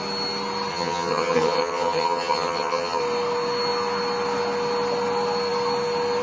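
Pet grooming blow dryer running steadily, a constant whine over the rush of air from its hose. The nozzle attachment is taken off to lower the air pressure for drying around the puppy's face.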